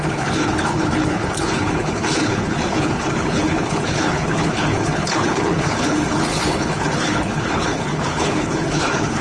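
Stamped steel cup pieces clanking and clattering against each other as they are handled and packed into a sack, over the steady hum of running workshop machinery.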